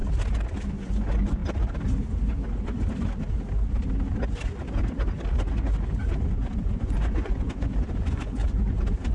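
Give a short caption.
LiuGong excavator's diesel engine and hydraulics running under load, heard from inside the cab as a steady low rumble. Occasional knocks and cracks come through as the arm works the brush and pine.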